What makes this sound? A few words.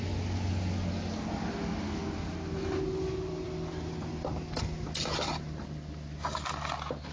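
engine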